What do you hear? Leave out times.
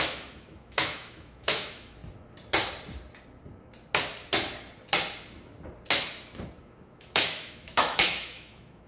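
Hand staple guns snapping staples into the wooden edges of a frame to fasten a sheet of hanji paper, two tools working at once.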